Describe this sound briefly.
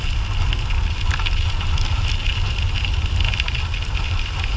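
Dog-drawn kick scooter rolling along a track: a steady crackling hiss of wheels on the ground, with a constant low wind rumble on the microphone.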